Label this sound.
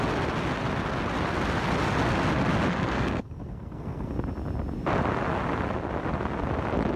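wind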